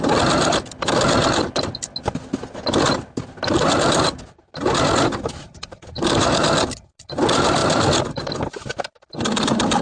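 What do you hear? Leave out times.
Electric domestic sewing machine stitching through heavyweight linen-blend fabric, edge-stitching a pocket onto a pant piece.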